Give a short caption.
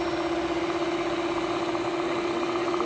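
Electric mixer running steadily, its two beaters whipping thick chocolate cake batter, with a constant motor hum.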